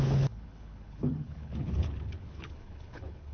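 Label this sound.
vehicle engine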